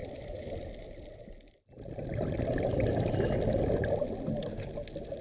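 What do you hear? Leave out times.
Muffled underwater sound of water rushing and bubbling, as picked up by a camera in an underwater housing on a scuba dive.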